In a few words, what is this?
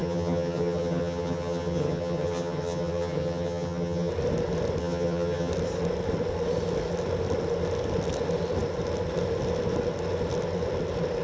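wind noise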